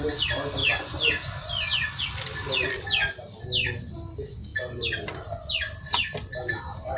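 Chickens: a steady run of short, high, falling peeps, two or three a second, mixed with lower clucks.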